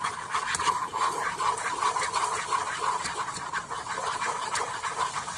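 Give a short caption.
A spoon stirring and scraping around a bowl, mixing powdered sugar and milk into a thin icing: a steady run of quick little scrapes and clicks.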